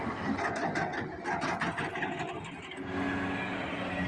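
Kobelco 380XD excavator's diesel engine running steadily. Starting just under a second in, dirt and clods pour from the bucket into the steel dump-truck bed with a rattling clatter for about two seconds, then the engine is heard alone again.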